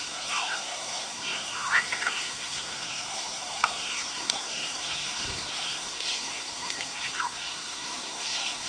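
Small wild birds calling: a scatter of short, high chirps and quick rising or falling whistle notes, with a couple of brief level whistles.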